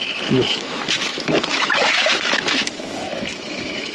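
Water splashing and sloshing in an ice-fishing hole as a hooked crappie is reeled up, with a few sharp clicks from the spinning reel and line; the splashing is loudest about two seconds in.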